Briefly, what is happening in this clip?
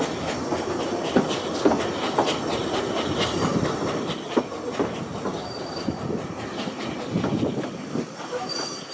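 Narrow-gauge railway carriage running along the track: a steady rattle and clatter of the wheels over the rails.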